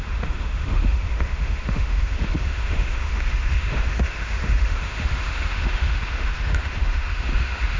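Mountain stream running over rocks, a steady rushing hiss, under a heavy low rumble and scattered light ticks.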